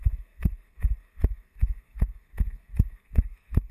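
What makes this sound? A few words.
footsteps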